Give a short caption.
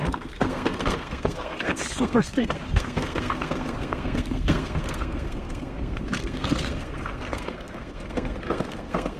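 Mountain bike riding a dry dirt singletrack: a steady wash of tyre and trail noise with many rattles and knocks from the bike, and wind on the microphone. The rider's breathing and a groaned "God" come through late on.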